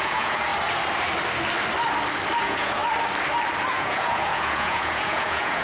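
Audience applauding steadily, with a few voices calling out among the clapping.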